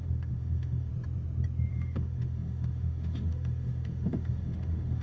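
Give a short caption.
Car driving, heard from inside the cabin: a steady low rumble of engine and road noise, with faint small ticks and rattles.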